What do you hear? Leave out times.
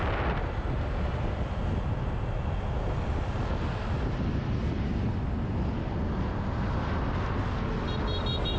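Steady rumbling noise of a moving vehicle, road and wind noise with heavy low end, with faint voices underneath.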